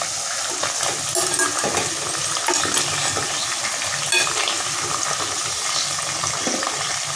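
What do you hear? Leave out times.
Chicken pieces frying in hot oil in a pot: a steady sizzle, with a steel spoon stirring through them and clicking against the pot a few times. The chicken is being fried on high heat until browned.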